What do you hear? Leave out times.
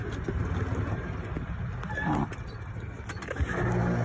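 Golf cart motor running as the carts drive across the fairway, a steady low hum that rises briefly a couple of times.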